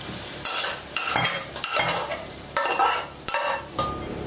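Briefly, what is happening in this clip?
Metal spoons scraping and clicking against a glass bowl and the rim of a frying pan as fried onions are scraped out and stirred into moist bulgur.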